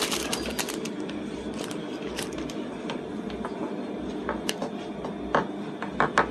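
Scattered faint clicks and light knocks as a hand turns a plastic Bluetooth speaker cabinet on a table, a few sharper clicks in the second half, over a low steady background.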